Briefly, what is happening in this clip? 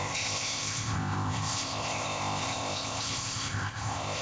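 Backpack brush cutter's small petrol engine running at high revs while cutting grass.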